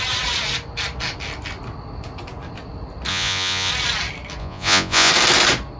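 Cordless impact driver running bolts down on a motorcycle's front fork in three short bursts. The last and loudest, about five seconds in, is a fast rattling hammer as the bolt tightens.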